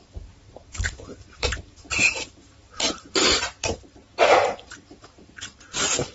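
Eating from a plate: a metal spoon clicking and scraping against a glass plate while scooping up rolled omelette, with short bursts of chewing. A few sharp clicks and brief scrapes come at irregular intervals, the loudest about three seconds in and again near the end.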